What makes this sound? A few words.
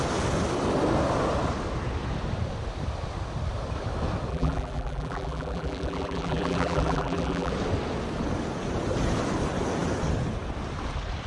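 ocean waves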